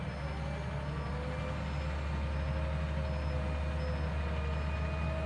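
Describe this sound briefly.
Heavy diesel engine running steadily, with a faint high-pitched backup-style alarm beeping over and over.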